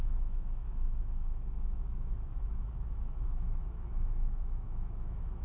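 Steady low rumble of a Ford car idling, heard from inside the cabin while the car stands still in traffic.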